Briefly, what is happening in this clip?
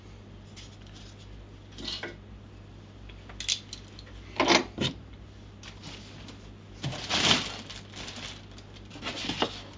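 Cardboard box and its packaging being cut and handled: scattered knocks, taps and scrapes at irregular intervals, a few of them sharp.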